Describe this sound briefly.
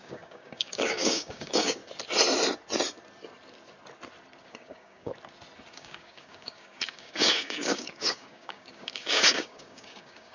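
Close-up eating sounds of a person tearing and chewing meat from a spicy braised sheep's head: small wet clicks of chewing and meat pulling apart.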